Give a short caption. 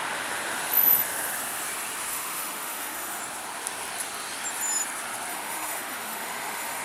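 Road traffic passing close by.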